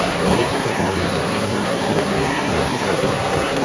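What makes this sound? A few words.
river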